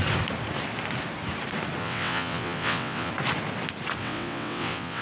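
Footsteps and rustling through grass, with scattered irregular clicks and knocks. A faint short hum comes about four seconds in.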